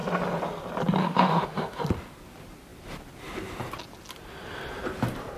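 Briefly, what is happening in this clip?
Light clicks and taps of a steel cover plate with valve springs being fitted onto the fuel filter housing of a Caterpillar D315 diesel and seated over its studs.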